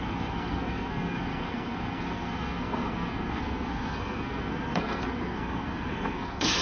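Steady outdoor background noise with a low hum that stops about halfway, broken by a sharp click about five seconds in and a brief louder scrape near the end, as a thin plastic side skirt is handled against the car.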